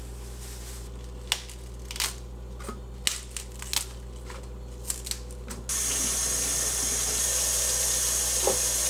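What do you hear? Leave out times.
Aluminium foil and rice paper crinkling and crackling as a spring roll is rolled up by hand, a quick run of small irregular clicks and rustles.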